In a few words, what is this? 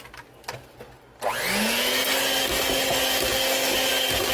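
hand mixer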